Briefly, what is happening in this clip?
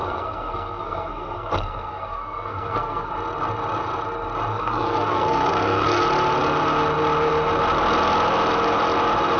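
Race-built 2.6-litre VW Type 4 air-cooled flat-four with Weber 48 IDA carburettors and a 4-into-1 header, heard from inside the 1303 Beetle's cabin under racing load.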